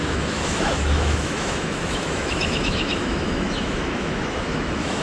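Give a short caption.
Steady rush of flowing creek water, with two short runs of faint high ticks.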